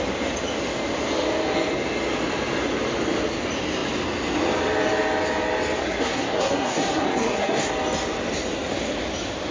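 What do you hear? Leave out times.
Norfolk Southern AC44C6M freight locomotive's horn sounding in long blasts.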